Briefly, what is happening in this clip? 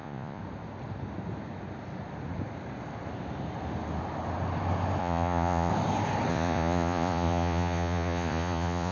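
Road traffic on a wide multi-lane city avenue.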